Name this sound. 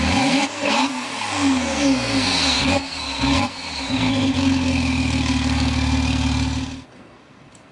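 car engine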